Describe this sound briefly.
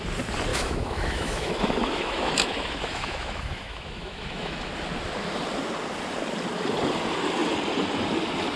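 Small sea waves lapping and splashing against a rocky shore.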